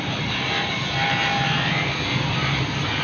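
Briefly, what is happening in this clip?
Cordless electric dog clippers running with a steady low hum while shaving a Shih Tzu's matted coat around the head and neck.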